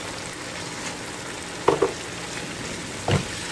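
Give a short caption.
Thick chili shrimp-paste mixture sizzling as it fries in a wok while a wooden spatula stirs it.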